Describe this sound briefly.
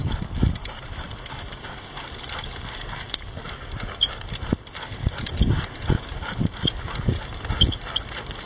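Two Bouviers des Flandres trotting in harness, pulling a mini dog sulky along an asphalt road: a steady run of paw and claw ticks on the pavement over the sulky's wheels rolling. Now and then there are low rumbles of wind on the microphone.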